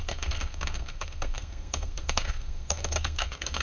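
Typing on a computer keyboard: a quick, uneven run of key clicks, over a steady low hum.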